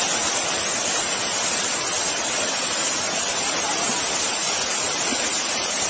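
Steady rush of water from a waterfall and its rocky stream.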